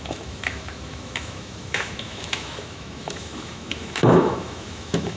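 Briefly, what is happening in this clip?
Plastic head and handle of a flat floor-wiper mop with a dry sheet, pushed across a hard tiled floor: scattered soft clicks and taps.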